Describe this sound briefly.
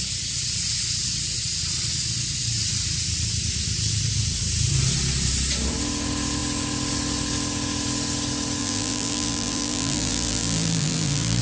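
Spray paint hissing steadily as an engine side cover is coated.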